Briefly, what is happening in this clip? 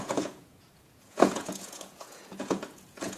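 A gerbil gnawing and tearing cardboard.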